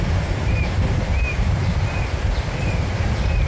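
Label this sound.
bird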